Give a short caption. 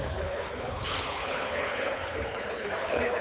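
A basketball dribbled on a hardwood gym floor, with irregular low bounces, mixed with players' voices calling out, all echoing in a large hall.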